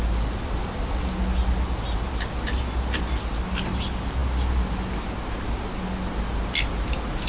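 A screw-type brake piston wind-back tool being turned slowly in a front brake caliper, pushing the piston back, with a few faint clicks over a low steady rumble. Faint bird chirps come and go.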